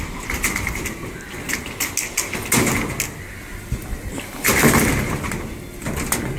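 Scattered clicks and knocks as PVC electrical conduit is laid on a steel rebar mat and a worker walks across the bars; the two loudest knocks come about two and a half and four and a half seconds in.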